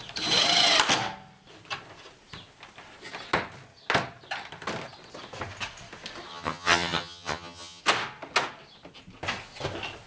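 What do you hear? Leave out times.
Cordless drill running in four short bursts on screws at the RV refrigerator's frame, its motor pitch rising and falling within each burst. Knocks and clicks of handling come between the bursts.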